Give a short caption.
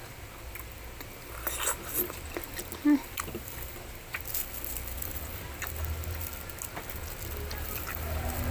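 Close-up eating sounds of rambutan: chewing the fruit flesh and tearing open the hairy rinds, with scattered small clicks.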